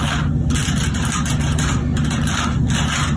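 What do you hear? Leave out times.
Plastic Rubik's cube being turned rapidly by hand, an irregular stream of clicks and clacks as its layers snap round, over a steady low hum.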